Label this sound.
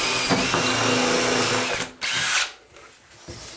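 cordless drill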